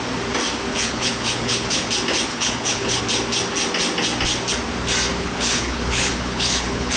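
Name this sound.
ratchet wrench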